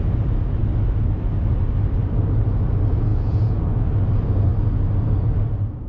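Steady road and engine rumble inside a moving car's cabin, turning muffled near the end.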